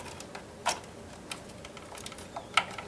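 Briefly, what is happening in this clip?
Light, irregular clicks and taps of stiff electrical wires and a GFCI receptacle being handled and fed into a blue plastic wall box.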